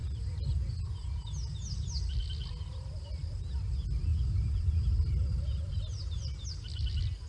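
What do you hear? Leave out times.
Bush ambience: insects keep up a steady high drone.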